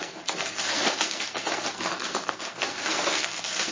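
Sealed plastic bags of Lego pieces sliding out of a cardboard box onto a wooden table and being handled, the bags crinkling and the loose bricks inside rattling and clicking.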